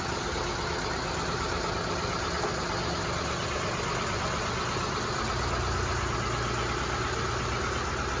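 Riverboat's engine running with a steady low rumble, which grows louder a little past halfway through.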